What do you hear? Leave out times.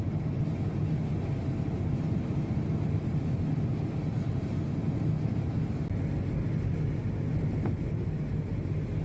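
A ship's engine making a steady low rumbling drone, with a faint steady hum above it and the hiss of water and wind.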